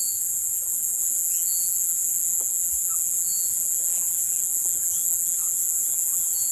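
Steady high-pitched chorus of insects in the woods, with a few faint short chirps now and then.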